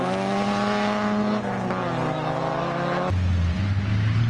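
Rally car engine revving hard at high revs, its pitch dipping and climbing again about halfway through. About three seconds in it gives way abruptly to a deeper engine note.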